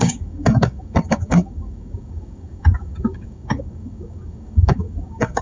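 Computer keyboard typing: a quick run of about seven keystrokes in the first second and a half, then scattered single taps and a short cluster of keystrokes near the end.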